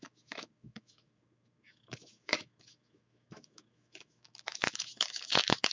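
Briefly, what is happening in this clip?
Trading cards being flicked and handled with scattered light clicks.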